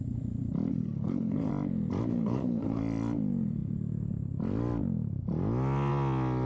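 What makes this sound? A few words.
snow bike engine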